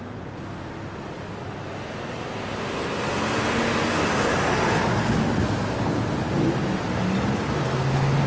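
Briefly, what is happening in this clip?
Road traffic: a string of vehicles passing, their engines rising and falling in pitch as they accelerate and change gear.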